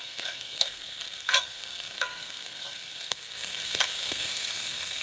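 Bacon sizzling in a frying pan held over a campfire, a steady hiss with a few sharp clicks. The sizzle grows louder about three seconds in.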